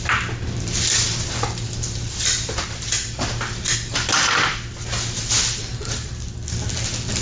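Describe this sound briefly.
Bunches of carnation stems being cut by hand and handled: an irregular run of short crisp snips and rustles.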